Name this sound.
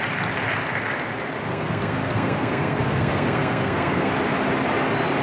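audience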